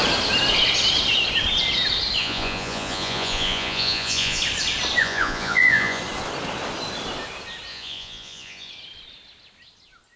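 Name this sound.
birds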